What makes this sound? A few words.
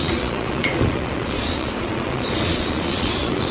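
spoon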